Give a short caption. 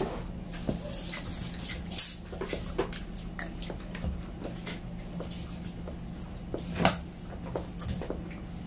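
Eating sounds: fried chicken pulled apart by hand and chewed, with scattered short clicks and taps of food and dishes over a steady low hum.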